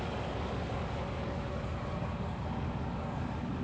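1995 Chevy Silverado C2500's 5.7-litre V8 running in gear with the wheels off the ground and the driveshaft spinning under it: a steady drone of engine and drivetrain. The truck is in four-wheel-drive high, with the transfer case sending power but the front wheels not turning.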